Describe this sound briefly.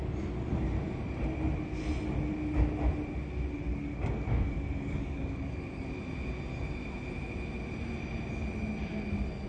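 81-725.1 'Baltiets' metro train running, heard from inside the car: a steady rumble with a few knocks from the rails.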